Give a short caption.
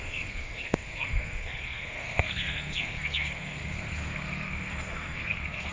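A faint, steady chorus of insects in the open countryside.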